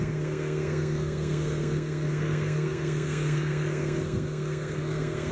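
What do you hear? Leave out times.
Motorboat engine running steadily at speed, a constant low drone over the rush of water churning in the wake and wind on the microphone.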